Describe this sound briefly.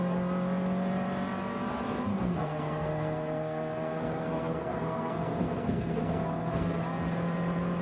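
Citroën AX rally car's engine heard from inside the cabin, pulling hard at full throttle and rising in pitch.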